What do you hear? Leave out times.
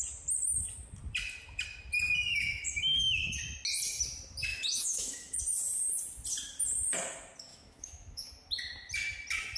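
Young macaques giving many short, high-pitched squeals and chirps throughout, several sweeping sharply upward in pitch. They are food-begging calls made while quail eggs are peeled in front of them.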